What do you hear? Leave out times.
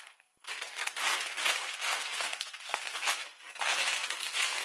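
Plastic parcel bags crinkling and rustling as they are handled and pulled open.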